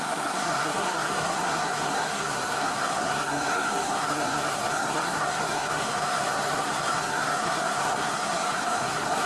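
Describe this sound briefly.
Milling machine running.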